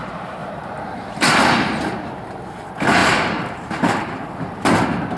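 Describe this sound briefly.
Corrugated steel roofing panels clattering as they are handled and laid onto a metal roof.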